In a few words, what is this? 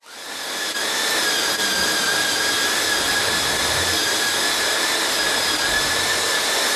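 belt sander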